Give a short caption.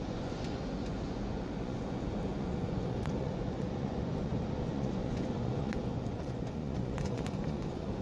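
Road noise inside a moving car's cabin.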